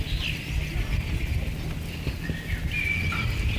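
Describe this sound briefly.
Many small birds chirping and trilling at dusk, calls overlapping throughout.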